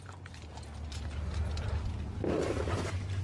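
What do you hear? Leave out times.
Handling noise.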